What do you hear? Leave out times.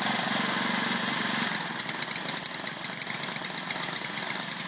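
Lifan 5 HP single-cylinder small engine running with its oil-saturated air cleaner being refitted.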